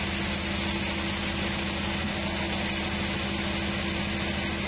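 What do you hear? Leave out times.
Sawmill band saw running with a steady hum, its blade sawing lengthwise through a hard old teak log.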